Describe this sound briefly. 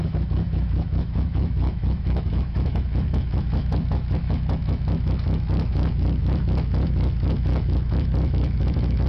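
A 2006 Chevy Cobalt's four-cylinder engine, fitted with stage 2 camshafts and freshly tuned, idling with a steady pulsing exhaust note.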